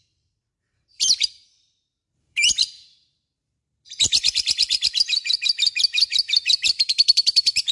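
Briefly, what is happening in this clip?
Lovebird giving its long 'ngekek' chatter.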